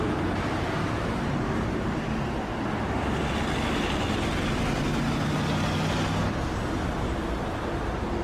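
A passing motor vehicle: a low engine hum over a steady rushing noise. The upper hiss swells in the middle and drops away suddenly about six and a half seconds in.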